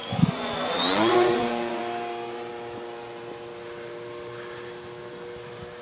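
Radio-controlled model airplane's motor and propeller flying by: the pitch rises over about the first second, when it is loudest, then holds steady while it fades as the plane flies away.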